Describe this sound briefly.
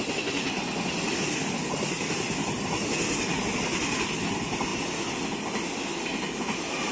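Trenitalia passenger train with carriages running close past the platform.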